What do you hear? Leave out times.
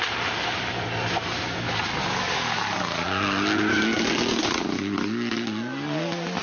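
Renault Clio rally car passing close at competition speed and accelerating away.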